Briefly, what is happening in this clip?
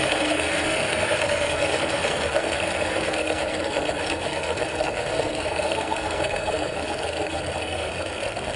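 Align T-Rex 550E electric RC helicopter's motor and main rotor spinning down on the ground: a whirring whine that slowly falls in pitch and fades.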